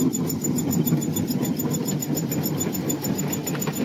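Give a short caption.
An engine running steadily at idle, a continuous low rumble.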